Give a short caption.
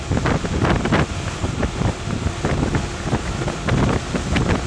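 Loud, gusty wind buffeting the microphone of a camera riding on a mountain bike speeding downhill, with rattling of the bike over the road surface.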